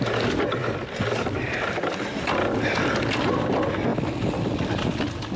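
Wind rushing over a bike-mounted action camera's microphone as a cyclocross bike runs at speed on a muddy grass track: knobby tyres on dirt, with the bike knocking and rattling over bumps several times.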